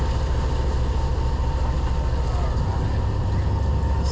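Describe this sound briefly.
Party boat's engines running under way, a steady low rumble.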